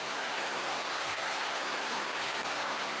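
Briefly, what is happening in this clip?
Thunderstorm.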